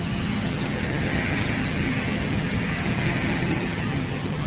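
Steady low hum of a motor vehicle engine running nearby.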